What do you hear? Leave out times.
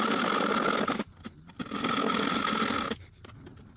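Coping saw cutting the profile of a crown molding in runs of fast strokes, broken by short pauses.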